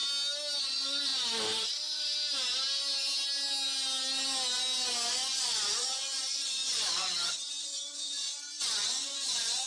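Angle grinder cutting through sheet metal: a high motor whine over a harsh grinding hiss, the pitch dipping several times as the cut goes on. It stops near the end.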